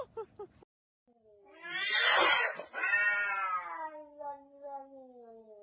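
About a second of quick, short, high cries cuts off. Then a cat gives one long yowl that swells, then slowly falls in pitch: a threat yowl from a cat squaring up to another cat.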